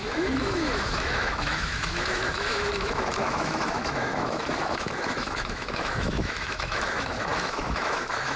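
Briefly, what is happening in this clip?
Mountain bike descending a dirt trail at speed: continuous tyre rumble and crunch over dirt, roots and stones, with the chain and frame rattling and sharper knocks from hard hits.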